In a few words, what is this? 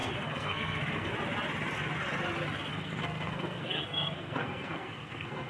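street traffic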